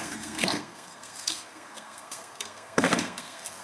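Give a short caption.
Homemade folding plywood table being unfolded.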